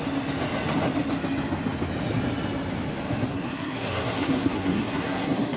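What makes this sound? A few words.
freight train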